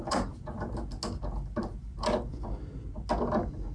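Small screwdriver turning the jack-screw bolts of a DB9 serial gender changer snug into the transceiver's rear port: irregular small metallic clicks and scrapes.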